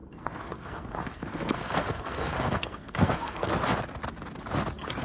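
Footsteps crunching through snow while pushing through brush, an irregular run of crunches and rustles, loudest near the end.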